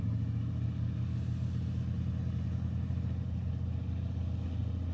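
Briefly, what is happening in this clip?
Steady low rumble of a vehicle's engine running.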